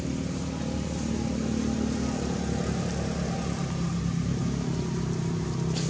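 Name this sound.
vehicle engine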